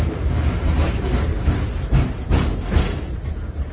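Tram running on rails, heard from inside the car: a steady low rumble with a few sharp knocks from the wheels and running gear about halfway through.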